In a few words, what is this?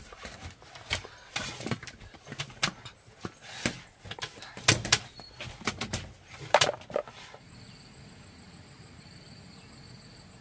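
handling noise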